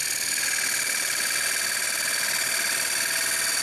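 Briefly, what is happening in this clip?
CNC lathe turning a wooden disk: the spindle runs with a steady whine under the noise of the tool cutting wood.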